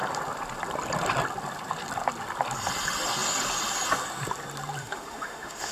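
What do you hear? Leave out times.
Scuba diver's regulator breathing and exhaled bubbles heard underwater through the camera: a steady watery rushing.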